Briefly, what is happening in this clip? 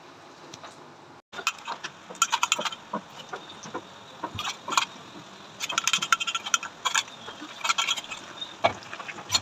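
Oil sizzling in a kadai while a steel spatula scrapes and clinks against the pan in bouts of stirring.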